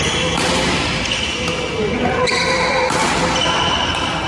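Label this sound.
badminton racquet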